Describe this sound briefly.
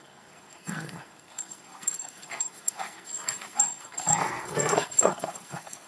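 Two Irish Wolfhounds, a puppy and an adult, play-fighting.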